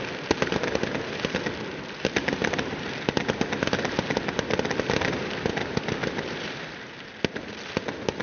Rotterdam, Pieter de Hoochweg, Rotterdam, Netherlands - New Year´s eve fireworks
This was the second year in a row in which fireworks are forbidden in the Nederlands, allegedly, due to covid-19. With this measure, authorities intend to prevent that people suffer accidents and coming to emergency services to be treated. The previous year, it was possible to hear a few detonations here and there, however, this year people just decided to ignore this measure. Recorded with zoom H8
Zuid-Holland, Nederland